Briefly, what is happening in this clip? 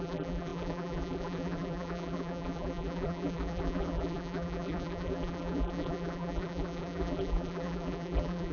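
Industrial terry-towel weaving loom running at full speed: a loud, steady, dense mechanical clatter.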